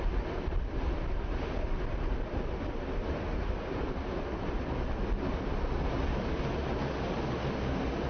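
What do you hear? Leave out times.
Flåm Railway train running downhill, heard at an open carriage window: a loud, steady rumble and rattle of wheels on the rails.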